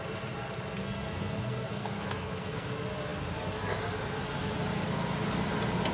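Steady low mechanical rumble, with a few light clinks near the end.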